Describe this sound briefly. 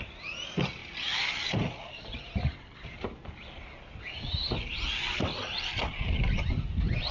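A 1/12-scale LC Racing LC12B1 buggy's 2850-size 5300kv brushless motor whines up and down in pitch as the buggy accelerates and slows. A few sharp knocks come from the buggy hitting the track.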